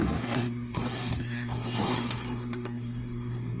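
Soft rustling and a few light taps from handling cardboard boxes of vintage Christmas light strings and their bulbs. A steady low hum runs underneath.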